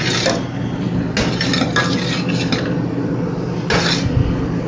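A metal spoon stirring thick chocolate syrup in a stainless steel saucepan, scraping and knocking against the pot with a few sharp clinks. The loudest clink comes about four seconds in.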